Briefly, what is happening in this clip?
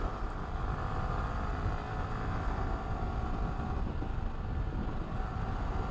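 Motorcycle riding on the road: the engine runs at a steady cruise, under heavy wind rush on the rider's microphone.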